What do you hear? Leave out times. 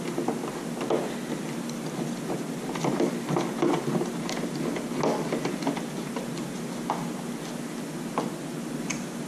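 Scattered light clicks, taps and small knocks of parts and tools being handled on a workbench, coming irregularly and sometimes in quick clusters, over a faint steady hum.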